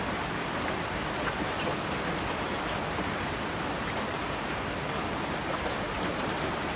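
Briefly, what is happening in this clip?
Steady rain falling, with many separate drops heard pattering.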